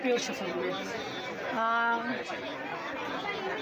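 Indistinct chatter of voices, with one voice holding a drawn-out sound for about half a second near the middle.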